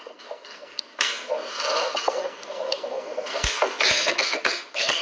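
Rustling and rubbing handling noise on a phone's microphone as the phone is moved, in two long stretches with a few sharp knocks and clicks.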